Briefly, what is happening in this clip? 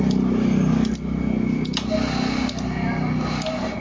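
Scattered light metal clicks as the oil strainer cap is screwed into the engine case by hand, over a steady low hum and murmur.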